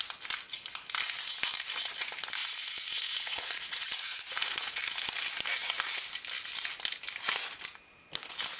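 Plastic packaging of an HP 61 ink cartridge crinkling and crackling as it is handled and opened, a dense continuous crackle that breaks off briefly near the end.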